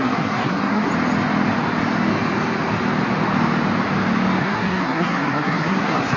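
Steady low rumble of distant road traffic, an even hum with no separate events.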